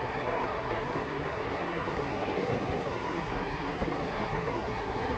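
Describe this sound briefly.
Diesel passenger trains standing at the platform with their engines running: a steady, even mechanical hum.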